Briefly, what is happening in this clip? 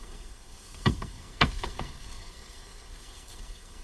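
Handling noise on a small aluminium boat as an underwater acoustic recorder is lowered over the side on a rope.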